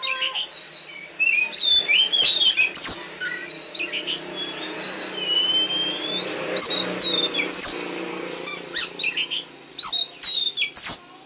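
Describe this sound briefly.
Caged oriental magpie-robin (kacer poci) calling non-stop: loud, sharp, harsh notes and quick chattering phrases.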